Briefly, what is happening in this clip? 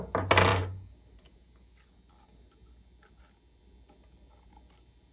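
Metal hand tools clinking while an exhaust valve's clearance is set.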